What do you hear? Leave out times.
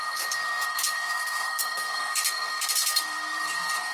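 MIG welding on steel tubing: two bursts of arc hiss and crackle.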